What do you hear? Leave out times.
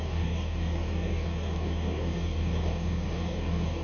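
John Deere 325G compact track loader's diesel engine running steadily with an even, deep hum.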